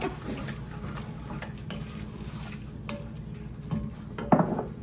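Wooden spoon stirring a thick, chunky mixture of browned ground beef, beans and stewed tomatoes in an enamelled pot, with soft wet scrapes and small taps against the pot and one louder knock about four and a half seconds in.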